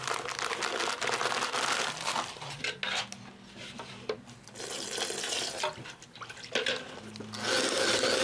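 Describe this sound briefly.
Electric drill with a paddle mixer running at low speed, stirring thinset mortar in a plastic bucket. It whirs steadily and stops or slows several times before running again.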